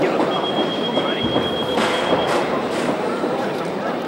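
A steady high-pitched tone held for about two seconds, the signal for the start of a round, over the murmur of a crowd in a hall.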